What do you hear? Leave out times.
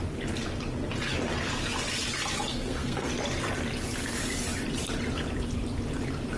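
Water splashing and dripping as a wet mop is worked in its bucket, with a few light knocks and a steady low hum underneath.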